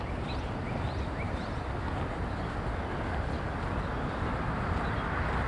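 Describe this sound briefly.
A car passing along the street.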